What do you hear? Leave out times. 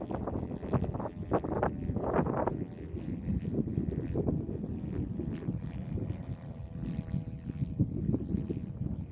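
Engine and propeller drone of a 33% scale Hangar 9 Piper Pawnee RC model (JCV 120 engine, 27x10 propeller) flying overhead.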